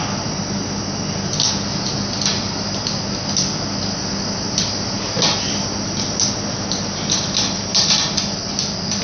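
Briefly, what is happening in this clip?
Kittens at play.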